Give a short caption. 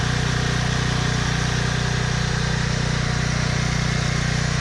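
Troy-Bilt 8000-watt generator's 15 hp Briggs & Stratton OHV engine running steadily, its even drone unchanged throughout.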